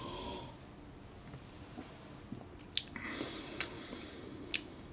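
A faint sip from a small glass of whisky, then about three sharp, wet lip smacks and tongue clicks roughly a second apart as it is tasted.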